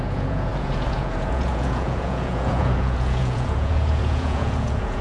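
Boat motor running steadily, with wind noise on the microphone.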